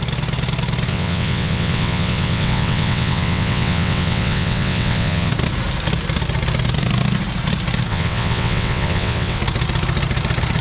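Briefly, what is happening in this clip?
Vintage motorcycle engine running at idle on its stand, the speed changing a few times.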